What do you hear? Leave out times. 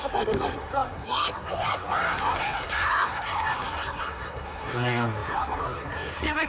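Steady outdoor background noise.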